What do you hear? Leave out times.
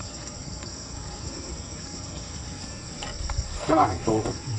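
A steady, high-pitched chorus of insects trilling without a break.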